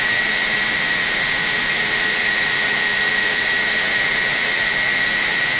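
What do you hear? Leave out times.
Motor and propeller of a radio-controlled flying-wing model plane in flight, heard from on board: a loud, steady high-pitched whine over a heavy hiss.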